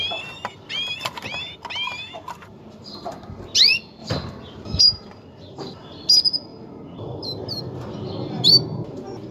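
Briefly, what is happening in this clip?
Female canary giving its mating call.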